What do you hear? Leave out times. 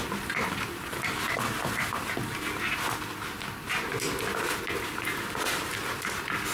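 Jack Russell Terrier puppies tugging at and mouthing a rope-and-rubber-ball toy.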